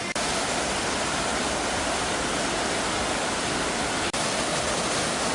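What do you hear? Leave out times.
Steady rushing water, as from water-park slides and fountains.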